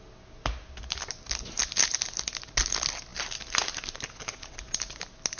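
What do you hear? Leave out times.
Foil hockey-card pack wrapper crinkling and tearing as it is opened by hand.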